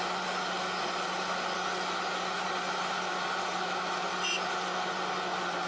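Hidromek backhoe loader's diesel engine running steadily at an unchanging speed, an even hum with no revving.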